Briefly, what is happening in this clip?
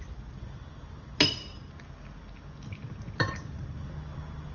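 A metal utensil clinking against a glass mixing bowl and a glass mason jar while chopped radish and carrot are spooned into the jar.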